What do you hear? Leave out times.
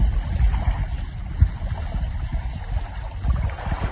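Water rushing and splashing along the hull of a folding kayak under sail, with gusty wind rumbling on the microphone.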